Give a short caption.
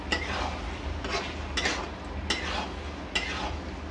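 Steel spatula stirring thick paneer masala in a steel kadai.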